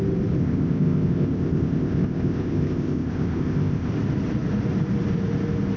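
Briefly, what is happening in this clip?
Cabin noise of a Boeing 787-8 taxiing, with its Rolls-Royce Trent 1000 engines at low taxi power: a steady low rumble with a few humming tones that drift slightly in pitch as the thrust changes.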